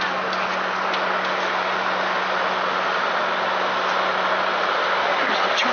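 A steady mechanical drone with a constant low hum, with faint voices in the background.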